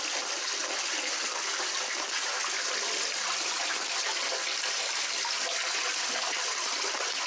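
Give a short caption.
Water pouring steadily in thin streams from a metal dragon spout into a stone temple purification basin (temizuya), splashing on the water's surface.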